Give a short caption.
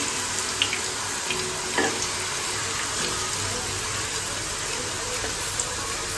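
Egg-and-breadcrumb-coated potato fingers sizzling in hot oil in a frying pan: a steady hiss with scattered small pops.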